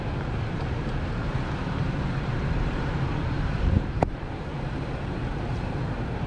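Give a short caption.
Vehicle engine and drive noise, a steady low rumble, as it travels a rough trail.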